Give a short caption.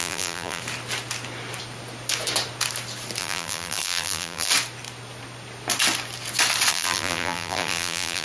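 Irregular rustling, crinkling and scuffling bursts of a kitten pouncing on and wrestling with a plush mouse toy, paws scrabbling on fabric, floor and cardboard.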